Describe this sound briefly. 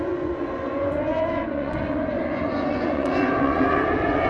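Dwarf race cars' motorcycle-based engines running at speed around an oval, several pitches at once rising and falling as the cars pass and accelerate.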